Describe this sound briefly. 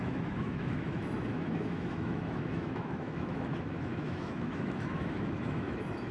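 Container freight train's wagons rolling past in a steady rumble of wheels on rail.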